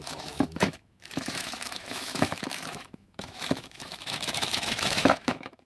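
Packaging crinkling and rustling as an internal card reader is unwrapped by hand, in bursts with two short pauses, about one and three seconds in, and dying away near the end.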